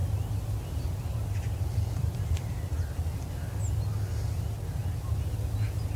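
Steady low rumble of an approaching electric locomotive.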